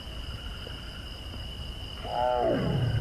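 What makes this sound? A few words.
tiger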